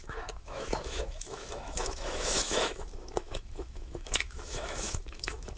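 Close-up eating sounds: biting into a piece of fried sausage and chewing it, with a steady run of short crunches and wet mouth clicks.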